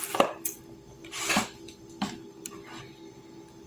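A few soft rustles and light taps as food containers and plastic bags are handled on a table, over a faint steady hum.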